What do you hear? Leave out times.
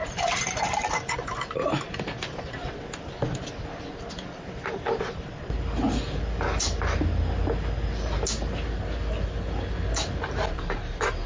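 Eating sounds: a fork and wooden spoon clicking and scraping against wooden plates and bowls, many short sharp clicks scattered throughout.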